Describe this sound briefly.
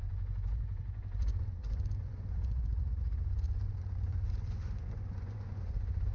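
Polaris Sportsman 570 ATV's single-cylinder engine running, its loudness rising and falling with the throttle as the ATV pushes a steel plow blade through snow. A few sharp knocks come through.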